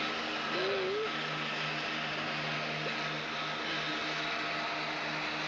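Steady mechanical drone of a salvage crane barge's machinery as it lifts a sunken battleship's gun turret, a constant low hum over a hiss. A short wavering pitched call rises and falls about half a second in.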